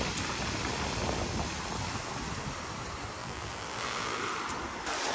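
Rough sea surf: waves breaking, with the wash of water growing louder near the end as a wave runs up the shore. Wind buffets the microphone.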